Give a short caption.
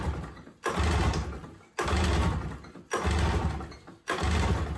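A Polaris 770 big bore two-stroke snowmobile engine being cranked over by hand with its pull starter.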